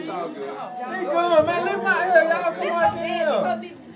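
Only speech: several people talking over one another.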